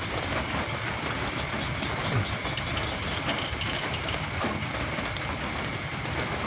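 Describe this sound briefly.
Steady rain falling, an even hiss, with a thin high steady tone running beneath it and a few faint clicks.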